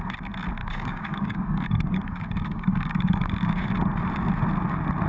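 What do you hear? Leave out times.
Steady rush of wind on a GoPro Hero2's microphone, mixed with the hiss of skis running fast over snow.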